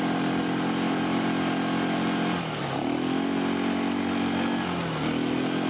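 Kazuma ATV engine running under way on a dirt track. Its note falls and climbs back a few times as the rider varies the throttle.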